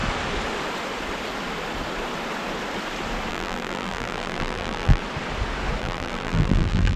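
Shallow mountain creek running over rocks: a steady rush of water. A single knock about four and a half seconds in, and gusts of wind buffeting the microphone near the end.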